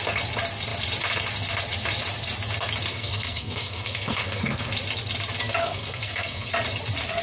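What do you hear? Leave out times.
Garlic frying in hot oil in a wok: a steady crackling sizzle.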